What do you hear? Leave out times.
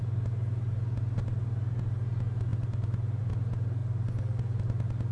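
A steady, unchanging low hum with nothing else standing out.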